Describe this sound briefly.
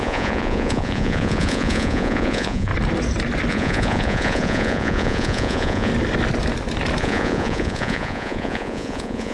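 Trek Remedy 27.5 full-suspension mountain bike ridden fast down a dirt and gravel trail: steady tyre rumble and wind noise on the microphone, with knocks and rattles as it goes over bumps.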